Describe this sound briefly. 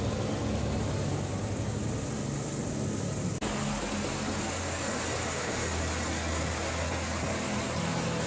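Small petrol engine of a lawn mower with a grooming attachment running steadily as it grooms the turf.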